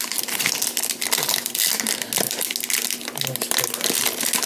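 Silver foil wrapper of a 2015 Bowman Chrome baseball card pack crinkling and tearing as fingers peel it open: a run of irregular crackles, loudest about two seconds in.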